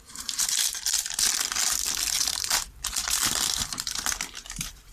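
Foil wrapper of a Match Attax trading-card booster pack being torn open and crinkled in the hands: a crackling rustle in quick bursts, starting about half a second in and fading near the end.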